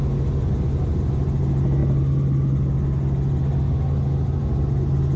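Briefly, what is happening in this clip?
Light helicopter in cruise flight, heard from inside the cabin: a loud, steady drone of engine and rotors with a constant low hum.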